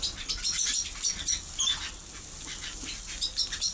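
Mixed birdseed rustling and pattering as a hand scoops a handful from a plastic bucket and lets it run back in: a loose scatter of small, high ticks, thickest in the first two seconds and again near the end.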